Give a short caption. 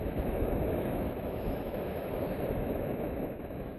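Surf breaking and washing up the beach right at the microphone.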